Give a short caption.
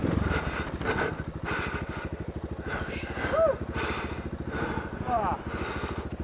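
Dirt bike engine idling steadily. Over it come a few short voice-like calls.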